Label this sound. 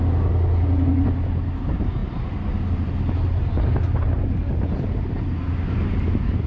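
boat engine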